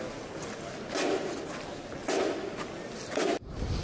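Three sharp, evenly spaced beats about a second apart, keeping walking time for a marching band. A sudden cut near the end gives way to a steady low rumble.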